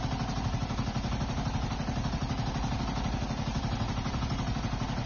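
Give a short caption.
Motorized outrigger boat's (bangka's) engine running steadily under way, an even, unbroken drone with the rush of wind and water.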